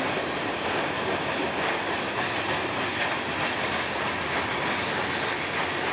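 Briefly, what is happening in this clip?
Freight train cars, open hoppers and double-stack intermodal containers, rolling past. Steel wheels on the rails make a steady, loud rolling noise that doesn't let up.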